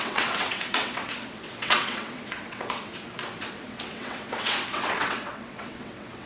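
Rustling and crinkling of a plastic flour bag as it is handled and flour is poured from it into a stainless steel mixing bowl, in a series of short crinkles, loudest near the start and about one and a half seconds in; stirring with a spoon in the bowl follows near the end.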